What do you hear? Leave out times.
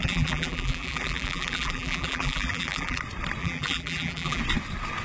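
Mountain bike riding down a dirt trail: steady tyre noise on the dirt with many sharp, irregular rattles and clicks from the bike.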